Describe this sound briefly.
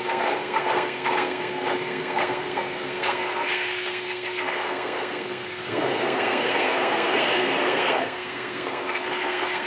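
K9 heavy-duty high-velocity dog dryer blowing through its hose into a wet coat: a steady rush of air with a constant whine, broken by light ticks and rattles.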